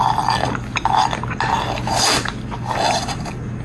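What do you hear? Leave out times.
A person eating up close: irregular chewing and biting, with sharp mouth clicks scattered through.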